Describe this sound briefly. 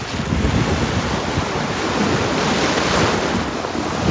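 Small sea waves washing in over a pebble beach.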